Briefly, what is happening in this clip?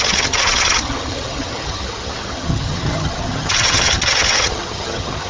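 Press cameras firing their shutters in rapid bursts, several bursts one after another, with a low rumble under the later ones.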